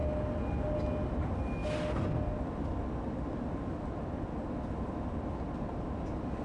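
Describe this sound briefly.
Sotetsu 10000 series electric train with a Mitsubishi IGBT-VVVF inverter, heard from inside the car while running between stations: a steady rumble of wheels on rail.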